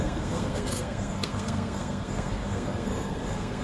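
Metal spatula scraping across a frozen steel ice-cream-roll plate as it rolls up a sheet of ice cream, with a couple of sharp clicks about a second in, over steady background noise.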